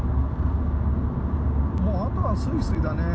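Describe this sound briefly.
Road noise inside a car cabin at freeway speed: a steady low rumble of engine and tyres on concrete.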